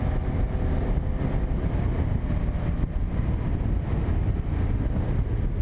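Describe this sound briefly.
Cruiser motorcycle riding at road speed: a steady engine drone under heavy wind rush on the microphone.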